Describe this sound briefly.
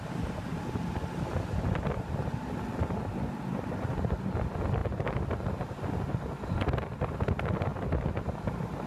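Wind buffeting the microphone over the steady running of a motorbike riding through motorbike traffic, heard from the pillion seat.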